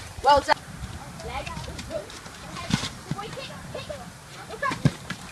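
Hoofbeats of a pony cantering on a sand-and-gravel arena, faint, with a couple of sharper knocks among them. A voice calls out briefly near the start and again near the end.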